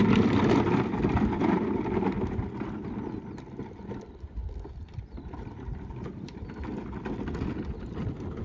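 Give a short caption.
Hard plastic wheels of children's ride-on toy tractors rolling over rough tarmac.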